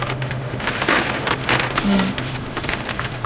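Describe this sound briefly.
Packaged tools being handled on a store display: plastic packaging rustling and clicking in several short bursts, over a steady low hum.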